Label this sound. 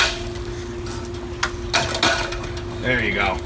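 ladder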